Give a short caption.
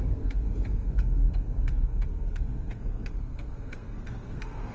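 A car's engine and tyres heard from inside the cabin while driving in slow city traffic.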